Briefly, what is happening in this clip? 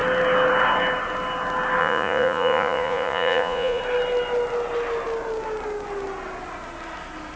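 Jet aircraft passing overhead.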